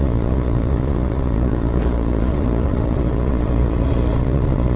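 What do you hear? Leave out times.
Mercedes-Benz Citaro O530 city bus running, heard from inside the cabin as a steady low drone.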